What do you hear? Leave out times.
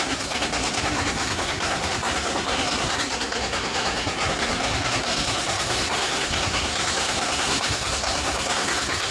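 Steam locomotive 3801, a NSW C38 class Pacific, working its train unassisted over the spiral, heard from a carriage window: a rapid, steady stream of exhaust beats over the rumble of the train.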